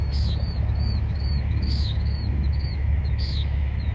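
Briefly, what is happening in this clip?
Birds calling over a steady low rumble.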